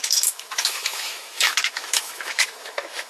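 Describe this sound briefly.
Small metal clicks and rattles of parts being handled.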